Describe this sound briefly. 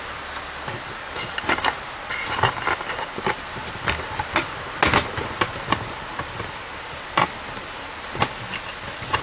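Scattered light knocks and clicks inside a small, bare travel-trailer interior, over a faint room hiss.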